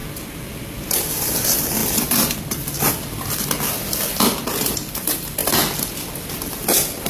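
A box cutter slitting the tape along a cardboard box: a run of scratchy cutting and scraping, with several sharp strokes, starting about half a second in and stopping shortly before the end.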